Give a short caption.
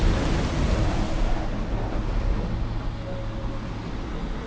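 Sandstorm: strong wind blowing sand in a dense, loud hiss.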